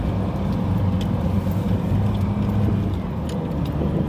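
Car engine and road noise heard from inside the cabin while driving, a steady low drone that eases off about three seconds in.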